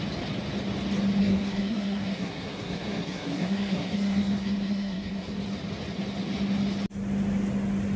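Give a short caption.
Moving passenger train heard from inside the carriage.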